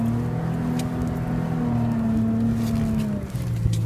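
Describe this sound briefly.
Four-wheel-drive SUV's engine, heard from inside the cabin while driving over sand dunes, its pitch rising and falling as the driver works the throttle, with a few light knocks and rattles.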